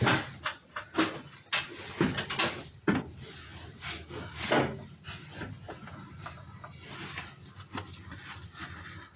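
Metal pushrods clinking and tapping against one another and against the cylinder head as they are handled and set into place in a Jeep 4.0 engine: about a dozen sharp clicks in the first half, then quieter.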